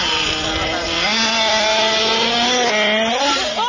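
A motor running with a steady pitched drone; the pitch steps up about a second in, holds, then wavers and slides near the end.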